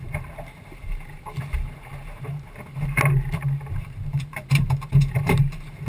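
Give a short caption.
Knocks and clatter of fishermen handlining snoek from a small open boat, with gear and fish bumping against the hull, over a steady low hum.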